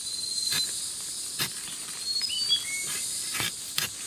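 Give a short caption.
Forest ambience: a steady high insect buzz with short bird chirps scattered throughout.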